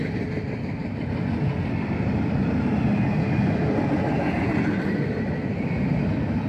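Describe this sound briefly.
Empty double-stack well cars of a long freight train rolling past at close range: a steady, loud rumble with a dense run of wheel clicks over the rail joints.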